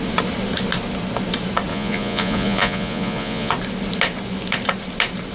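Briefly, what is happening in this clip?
Phillips screwdriver driving a screw by hand through an aluminium bracket into its base: a string of sharp, irregular clicks and light scrapes over a steady low hum.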